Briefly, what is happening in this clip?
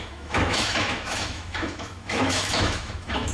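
A door sliding, several short scraping, rushing noises in quick succession.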